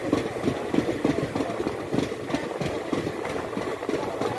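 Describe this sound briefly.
Passenger train coach running at speed, its wheels clattering over rail joints and points with a continuous rumble, heard from the coach's open doorway.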